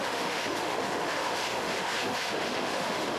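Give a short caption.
Train moving at steady speed, its wheels clicking over the rail joints above an even running noise.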